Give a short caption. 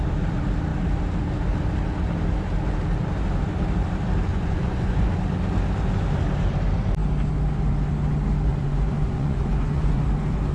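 Toyota FJ Cruiser's 4.0 L V6 and tyres heard from inside the cabin while cruising on the highway: a steady engine drone over road noise.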